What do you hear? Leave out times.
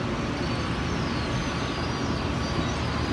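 Steady distant rumble heard from high above a city.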